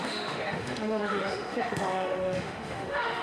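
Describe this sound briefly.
Gym din of overlapping voices from players and spectators, with a few sharp knocks of volleyballs bouncing on the hard court floor.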